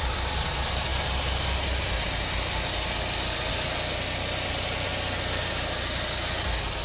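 The 2.4-litre four-cylinder engine of a GMC Terrain idling, heard from beneath the vehicle as a steady low rumble under a rushing hiss. It eases off slightly near the end.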